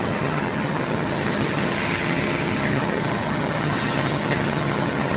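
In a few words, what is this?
UV printer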